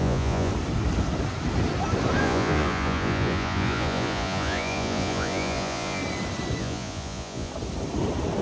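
Surf of a stormy sea breaking and washing up a pebble beach: a continuous rushing of waves.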